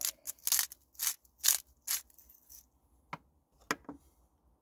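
Hand-twisted salt grinder full of pink Himalayan salt, crunching as crystals are ground in about five strokes, roughly two a second. A couple of single sharp clicks follow later.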